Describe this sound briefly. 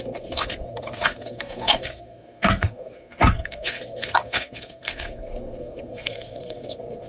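Glossy slime being pulled out of plastic molds and pressed by hand: a run of many short clicks.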